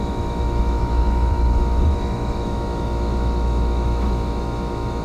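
ClimateMaster geothermal heat pump running in heating mode: a steady hum from the compressor and blower, with a thin steady whine above it.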